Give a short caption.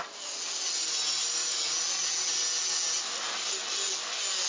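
Short crackling bursts of MIG tack welds on steel square tube.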